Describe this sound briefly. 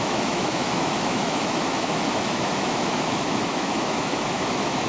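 Steady, loud rush of a mountain waterfall, white water cascading over rocks and boulders.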